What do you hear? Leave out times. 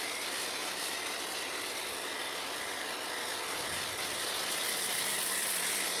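Pressure washer running with a snow foam lance: its motor runs steadily under the hiss of foam being sprayed. It cuts out briefly a few times.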